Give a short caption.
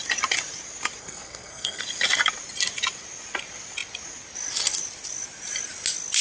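Dry sticks and split bamboo kindling being snapped and split by hand and with a small knife.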